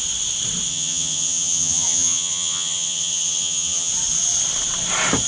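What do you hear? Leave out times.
Steady high-pitched drone of insects, a chorus of crickets or cicadas in several unbroken bands.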